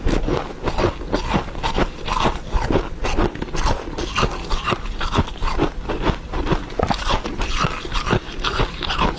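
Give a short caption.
A person biting and chewing mouthfuls of dry freezer frost.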